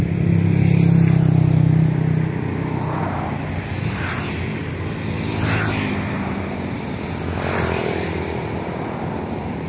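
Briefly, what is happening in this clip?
Road traffic noise.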